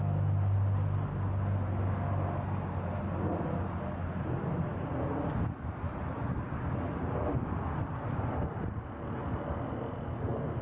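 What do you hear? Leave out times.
A low, steady engine drone over an outdoor rumble.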